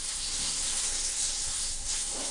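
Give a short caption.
Pork and tofu sizzling steadily in a hot non-stick wok, stirred with a wooden spatula that clicks and scrapes against the pan.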